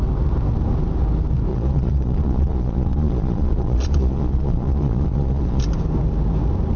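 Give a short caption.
Steady road and engine rumble of a car driving along, heard from inside the cabin.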